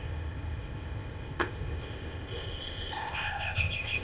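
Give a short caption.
A hoe chopping into wet, muddy soil.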